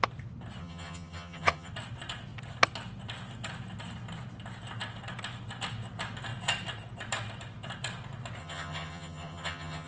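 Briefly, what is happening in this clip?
Sharp metallic clicks and clinks.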